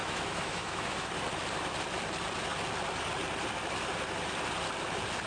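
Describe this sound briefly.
Water gushing steadily from a tubewell's outlet pipe and splashing into a concrete tank, with a steady low hum beneath.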